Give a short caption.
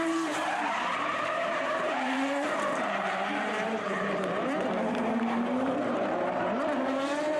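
Two BMW drift cars, an E30 and an E36 Compact, run hard side by side, their engines revving up and down constantly. The tyres squeal and skid over the engines as the cars slide sideways.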